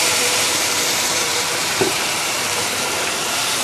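Egg curry gravy sizzling in a frying pan as a steady hiss, while a wooden spatula stirs it; a short knock about halfway through.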